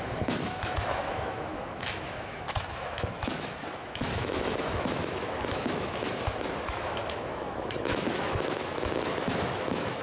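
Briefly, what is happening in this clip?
Aerial fireworks shells bursting one after another, a string of sharp booms and pops over a continuous noisy background.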